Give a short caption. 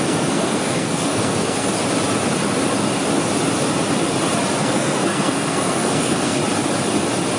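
Steady, loud machinery noise of a poultry processing line: the pre-chiller and its output conveyor belt running.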